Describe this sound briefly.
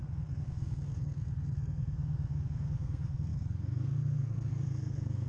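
1985 Honda V65 Sabre's 1100cc V4 engine running under way, its revs rising and falling.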